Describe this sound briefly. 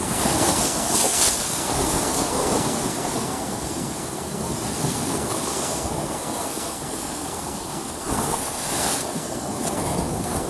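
Rough sea surging against a rocky shore: a continuous rush of surf.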